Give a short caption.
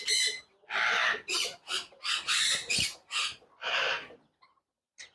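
Parrots squawking in a rapid series of short, harsh calls.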